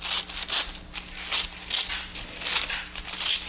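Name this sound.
scissors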